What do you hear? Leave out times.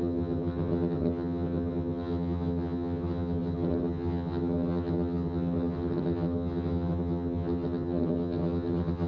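Mercury 300R V8 outboard running hard, pushing a speedboat at high speed: a steady engine note over a constant rush of noise.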